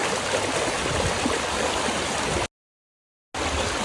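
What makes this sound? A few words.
river water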